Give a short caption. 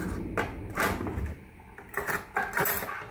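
Metal kitchen utensils and cookware clinking and knocking in irregular clusters.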